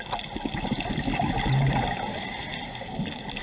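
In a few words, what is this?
scuba bubbles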